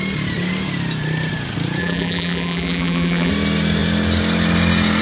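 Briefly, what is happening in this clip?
Polaris Outlaw 50 youth ATV's small engine running at low speed as the quad rides around.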